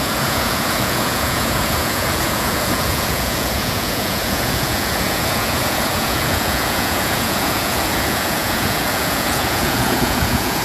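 Water from an artificial cascade pouring down a stone wall into a shallow decorative pool, making a steady rushing splash.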